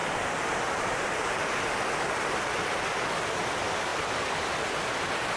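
Small waterfall cascading over rock ledges into a stream: a steady rush of water.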